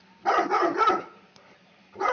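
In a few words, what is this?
dog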